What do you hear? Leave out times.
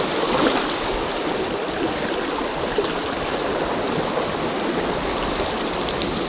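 Rushing water of a shallow, rocky trout stream's riffles.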